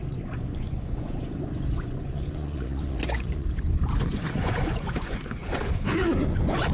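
Wind buffeting the microphone over choppy water lapping against an inflatable float tube, with louder splashing in the second half.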